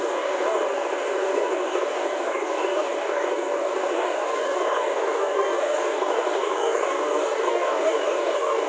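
Diesel engine of heavy machinery running steadily at an even pace.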